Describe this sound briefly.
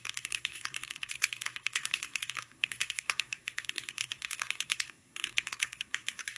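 Fast typing on a Monsgeek M1W mechanical keyboard built with no foam, a tape mod, a PC plate, ABS keycaps and lubed Cherry MX Hyperglide Black linear switches: a dense run of key clacks in bursts, broken by several brief pauses.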